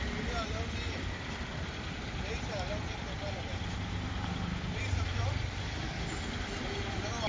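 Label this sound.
traffic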